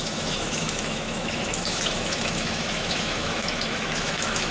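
Seasoned boneless, skinless chicken thighs browning in hot olive oil in a frying pan: a steady sizzle with many small pops and crackles as further pieces are laid into the oil.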